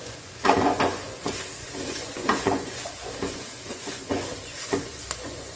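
Wooden spatula scraping and stirring through fried onions and dry spice powders in a clay pot, with a light sizzle. The strokes come unevenly, the loudest about half a second in, as the masala is mixed into the browned onions to fry.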